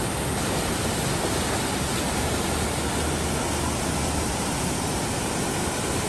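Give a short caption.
Water rushing out of dam sluice outlets and churning below a bridge, a steady, loud rushing noise.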